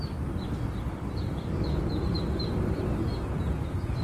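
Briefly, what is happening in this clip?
Ducklings peeping.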